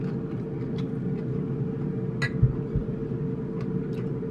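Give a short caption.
Steady mechanical hum with one constant mid-pitched tone.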